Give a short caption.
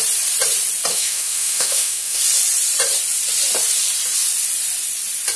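Diced tomato and minced garlic sizzling in oil in a wok, with a metal spatula scraping and clinking against the wok over and over as it is stirred.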